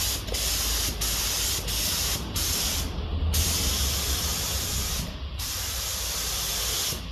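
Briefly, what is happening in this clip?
Gravity-feed HVLP spray gun on compressed air spraying automotive paint, a steady loud hiss.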